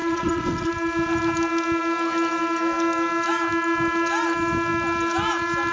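A steady, unbroken horn-like drone holding one pitch with a rich set of overtones, under wind buffeting the microphone, with short high chirps rising and falling over it.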